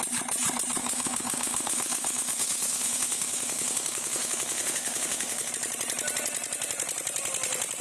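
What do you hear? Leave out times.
Single-cylinder Petter diesel engine running steadily under load, belt-driving a water pump, with a fast, even exhaust beat.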